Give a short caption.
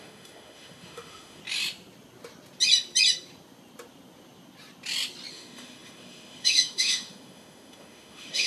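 Golden conures squawking.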